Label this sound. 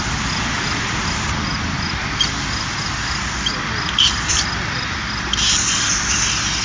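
spray paint can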